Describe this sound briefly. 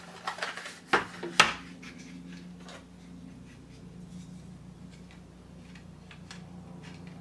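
Hard plastic parts of a toy electric gel ball blaster being handled and fitted together: scattered clicks, knocks and rattles, a few sharper ones standing out.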